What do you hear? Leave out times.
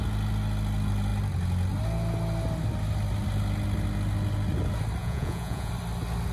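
Heavy diesel engine of an earthmoving machine running steadily.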